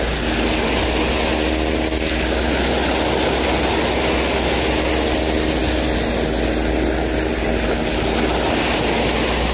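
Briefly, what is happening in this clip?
Shimano Sedona spinning reel being cranked steadily to retrieve the line, its gears giving a steady whirring hum, over surf washing on the shore.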